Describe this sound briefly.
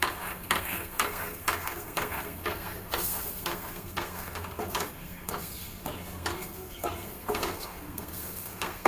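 A wooden spatula stirring thick ash gourd halwa in a nonstick pan, irregular scrapes and soft taps against the pan as the mixture thickens.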